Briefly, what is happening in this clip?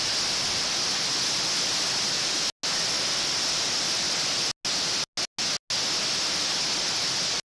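Hurricane wind gust with driving rain, a loud, even roar of noise against the camcorder.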